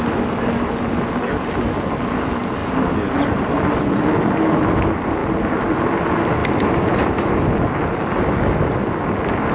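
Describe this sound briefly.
Steady wind buffeting the microphone over a low rumble.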